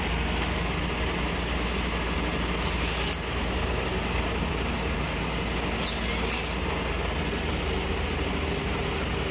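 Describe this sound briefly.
Steady low hum of a running package-type air conditioning unit. A few short rasping noises and clicks come over it.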